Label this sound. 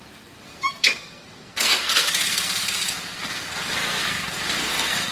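traffic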